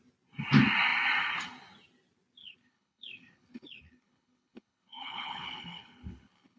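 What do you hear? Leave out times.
A woman breathing audibly.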